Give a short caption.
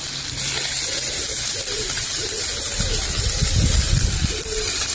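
Meat sizzling over hot charcoal on a grill: a steady hiss of fat frying, with a few sharp pops.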